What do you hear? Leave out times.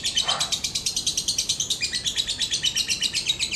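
Lovebird giving a long, very rapid, high-pitched chattering trill.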